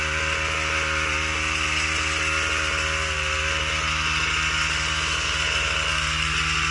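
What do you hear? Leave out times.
Small gas engine of a yard power tool running steadily at a constant speed with a strong hissing edge.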